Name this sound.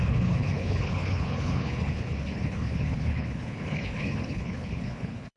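background rumble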